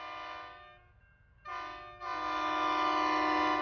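Train air horn sounding several notes together in three blasts: one that ends about a second in, a short toot, then a long blast.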